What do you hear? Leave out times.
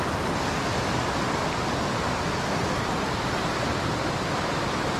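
Nantahala River rushing steadily over rocks and riffles, running high after rain.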